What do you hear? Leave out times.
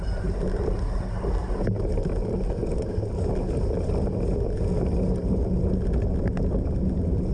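Steady wind buffeting on the microphone over the rumble of a cyclocross bike riding off-road, with a constant low hum.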